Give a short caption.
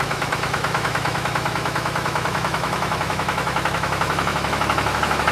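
Vehicle engine sound running with a rapid, even chugging.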